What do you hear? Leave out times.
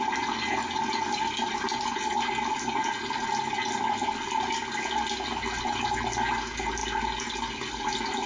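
Leaking wall tap running in a thin stream, water splashing steadily onto a tiled shower floor.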